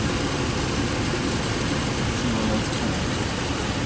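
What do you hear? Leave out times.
An engine idling steadily: a continuous low rumble under a steady hiss.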